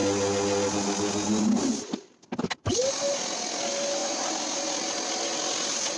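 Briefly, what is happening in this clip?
Electric sanders running on bare wood: a motor's hum sags and rises in pitch as the sander is pressed into the surface, over a steady abrasive hiss. Later a higher steady motor whine falls away as a sander switches off, in short clips with abrupt breaks between them.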